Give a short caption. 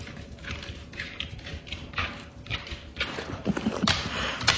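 A dog snuffling and sniffing close up as it is hugged, with rustling of fur and clothing.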